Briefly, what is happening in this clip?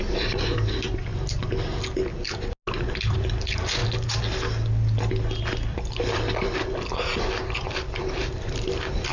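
Fingers squeezing and mixing basmati rice into oily mutton curry on a steel plate, with wet squelching and many small sticky clicks.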